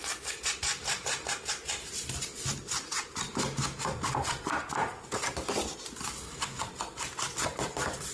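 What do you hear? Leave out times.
Paper being torn by hand along its edge in a series of short rips, with sheets handled, folded and rubbed flat on the table between them.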